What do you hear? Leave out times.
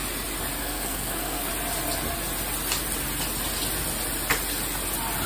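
Shower running.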